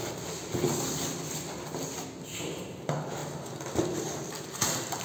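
Hands handling a plant parcel's packaging of cardboard, dry wrapping and plastic: rustling and crinkling, broken by several sharp clicks and knocks, the loudest near the end.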